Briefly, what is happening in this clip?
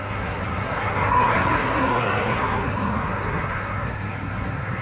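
Background vehicle noise.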